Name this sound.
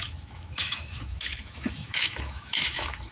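rake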